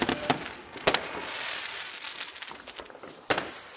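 Fireworks going off: a few sharp bangs, the loudest about half a second in and again near the end, with crackling between them.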